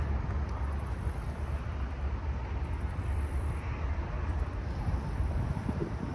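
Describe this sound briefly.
Steady low rumble with a hiss above it: outdoor background noise, with no distinct events standing out.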